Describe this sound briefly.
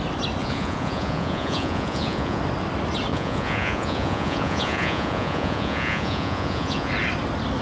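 Mallard hen and ducklings calling.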